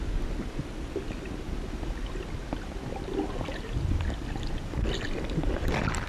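Muffled underwater sound from the camera's housing: a steady low rumble with scattered faint clicks. About five seconds in come louder splashing and bubbling as the surface is broken.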